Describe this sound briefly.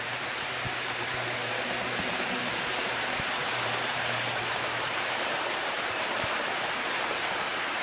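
HO-scale model container train behind an EH500 locomotive model rolling along the track: a steady rushing rumble of metal wheels on the rails.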